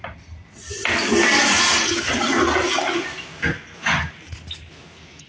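Toto commercial toilet with an exposed flush valve flushing: a loud rush of water starts about half a second in, lasts about two and a half seconds and tails off, followed by two short knocks.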